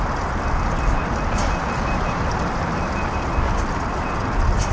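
Demolition site sounds from a long-reach excavator at work: a steady low rumble of machinery and wind, with a couple of sharp knocks. A faint high-pitched beep repeats throughout, like a distant reversing alarm.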